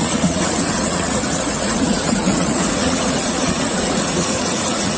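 Steady rushing rumble of a debris flow: mud and rocks sliding down a slope.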